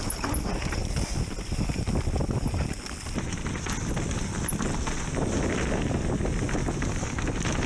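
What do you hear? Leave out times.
Mountain bike rolling fast down a frozen, rutted dirt trail: a steady rumble of tyres and wind on the microphone, with constant small clacks and knocks from the bike and a rattling action camera over the rough ground.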